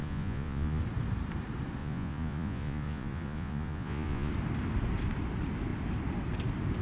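Wind buffeting the microphone over the steady wash of breaking surf, a loud continuous rumble.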